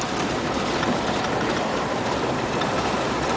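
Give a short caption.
Car driving slowly through town streets, heard from inside the cabin: steady engine and road noise with a few light clicks and rattles.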